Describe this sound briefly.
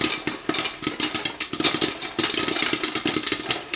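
Popcorn kernels popping rapidly inside a covered Whirly-Pop stovetop popper, a dense, irregular run of pops, mixed with the rattle of the popper's geared stirring arm as the crank handle is turned.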